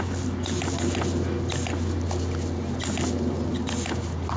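Kelpie/collie cross sheep dogs chasing and snapping at water jets from a hose gun: many short sharp clicks and brief hissing bursts of spray, over a steady low hum.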